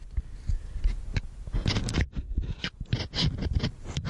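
Handling noise from a handheld camera being moved: irregular knocks and scrapes over low thumps and rumble.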